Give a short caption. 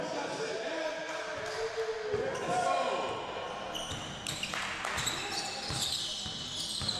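Basketball bouncing on a hardwood gym floor during play, with players' voices calling out, echoing around a large gym.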